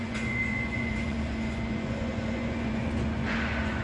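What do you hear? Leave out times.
Steady hum of the band saw line's machinery running.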